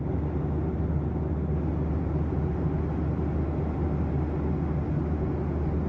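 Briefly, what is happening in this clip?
Steady low drone and rush of an airliner's cabin noise in cruising flight.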